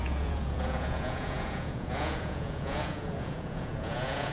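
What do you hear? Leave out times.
Vehicle engines running steadily, with the engine pitch rising and falling a few times as vehicles rev or pass.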